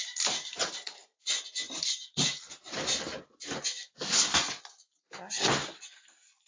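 Cardboard box and its packing being handled as a flat-packed dining chair is unpacked: a string of irregular rustling, scraping noises.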